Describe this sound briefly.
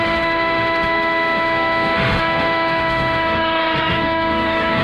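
Brushless electric motor and propeller of a Multiplex EasyStar RC plane on a 6S battery, heard from on board the plane: a loud, steady whine held at one pitch, over a rush of air noise.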